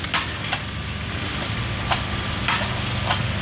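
Engine of fence-building machinery running steadily, with scattered sharp clinks and knocks over it.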